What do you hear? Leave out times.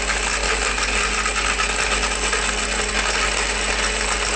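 A 1000-watt, 24000 RPM blender motor running steadily at full speed, grinding whole dried turmeric into powder, with the hard pieces rattling in the jar.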